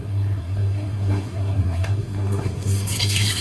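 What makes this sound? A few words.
liquid pouring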